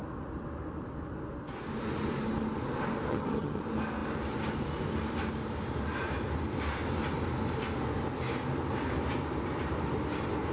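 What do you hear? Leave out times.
São Paulo Metro electric trains running past on track.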